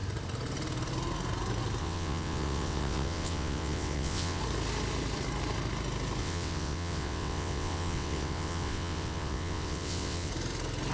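Engine of a Honda three-wheeler ATV running steadily at low riding speed, heard close up from the rider's seat.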